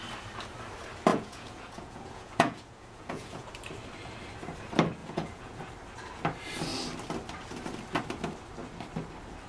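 A plastic power strip being fitted over mounting screw heads on a plywood wall: several sharp clicks and knocks, a second or more apart, with lighter taps near the end.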